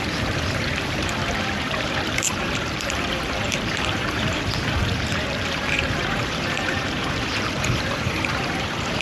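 Creek water flowing steadily over rocks, with scattered sharp metallic clicks as a balisong (butterfly knife) is flipped and its handles clack against each other.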